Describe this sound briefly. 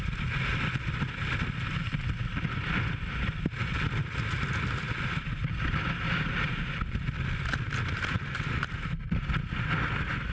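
Skis sliding and scraping through soft snow, a loud rushing noise mixed with wind on the microphone.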